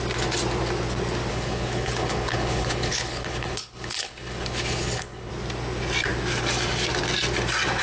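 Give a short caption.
Cardboard trading-card box being opened by hand: the card sleeve is slid out and its paper flaps folded back, with scattered light rustles, scrapes and clicks.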